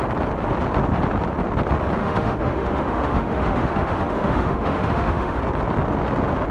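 Loud, steady wind buffeting on the microphone over the low rumble of a vehicle moving along a road.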